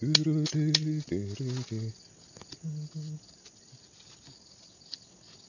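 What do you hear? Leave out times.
Steady high-pitched drone of insects.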